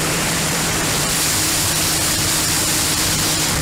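Motor and propeller of an RC aerobatic plane in flight, heard from a camera on the plane: a steady drone under loud, dense wind rush on the microphone.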